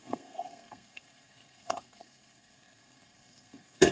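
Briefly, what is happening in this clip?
A metal slotted spoon clanking and scraping against a saucepan and a frying pan in three short bursts, over a faint sizzle of gnocchi frying in the pan.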